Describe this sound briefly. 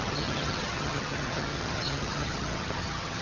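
Steady outdoor background noise, a low rumble with hiss above it, holding level throughout, with a few faint short high chirps scattered through it.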